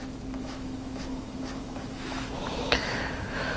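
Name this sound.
stylus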